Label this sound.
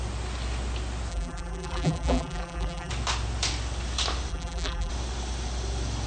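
food handling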